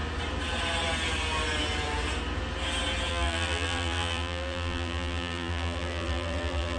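Construction work in the adjoining room heard through the wall: a steady low rumble under a machine whine that wavers slowly in pitch, like a power tool running.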